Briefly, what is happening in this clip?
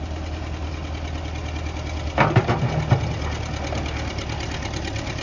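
Engine of a vintage Ruston-Bucyrus 19-RB cable excavator running steadily, with bouts of louder clattering and rushing noise as the machine works.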